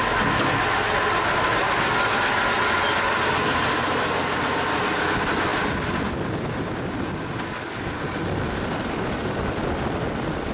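Large 4x4 tour truck's engine running steadily, a dense rumbling noise; the higher hiss in it falls away about five and a half seconds in.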